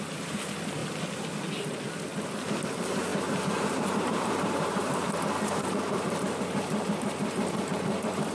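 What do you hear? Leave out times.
Singapore MRT train running along the line, heard from inside the carriage.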